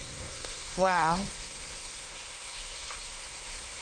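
Thin floured onion strings deep-frying in a couple inches of hot oil in an enamelled cast-iron Dutch oven: a steady, high sizzling hiss that builds over the first second and then holds.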